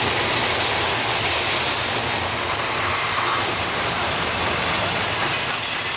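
Double-stack intermodal train's container well cars rolling past: a steady rumble and rush of steel wheels on rail, with faint high wheel squeals now and then.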